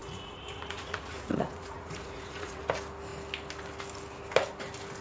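A spoon stirring thick rice vada batter in a plastic bowl: soft mixing with a few short clicks of the spoon against the bowl, over a faint steady hum.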